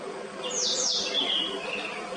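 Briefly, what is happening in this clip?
White-browed wagtail singing.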